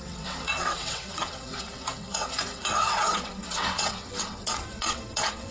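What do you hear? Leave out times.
A metal slotted spatula stirs and scrapes dried fruit and cashews through hot caramelised sugar syrup in an aluminium kadai, with frequent sharp clinks of metal on the pan and a sizzle from the bubbling syrup.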